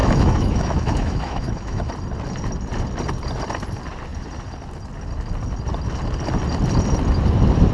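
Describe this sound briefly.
Haro hardtail mountain bike clattering and its tyres crunching over a rough dirt trail on a fast descent, with wind rushing over the microphone.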